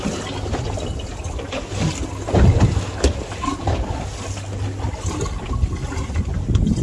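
Wind noise on the microphone and water sloshing against a boat's hull, with a few sharp knocks about two and a half seconds in.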